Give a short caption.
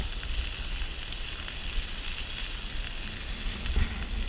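Sausages and freshly poured egg frying in cast-iron skillets over a wood fire: a steady sizzle.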